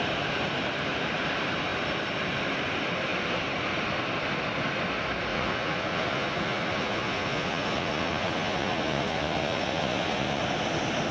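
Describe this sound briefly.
Boeing 737 BBJ's two CFM56-7 turbofan engines running at taxi power as the jet taxis and turns: a steady broad rush with a thin, steady high whine on top.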